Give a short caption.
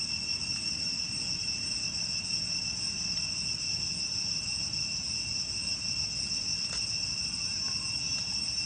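Steady outdoor insect chorus: a continuous, high-pitched shrill drone that holds two steady pitches without a break.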